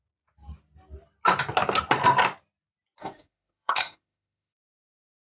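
Wooden toy play-food pieces being handled and set down: a couple of light knocks, then about a second of dense rattling clatter, then two short sharp clicks.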